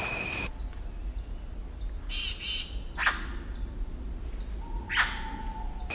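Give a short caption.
Outdoor birdsong ambience: assorted birds chirping and calling, including a quick falling series of notes, over a soft hiss. A steady high-pitched tone runs through some stretches, and the background changes abruptly several times as the audio is spliced.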